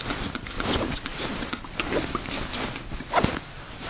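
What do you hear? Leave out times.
Close-up inaudible whispering, broken up by irregular mouth clicks and scratchy, crackly noises.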